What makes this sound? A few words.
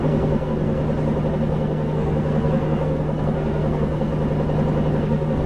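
bus engine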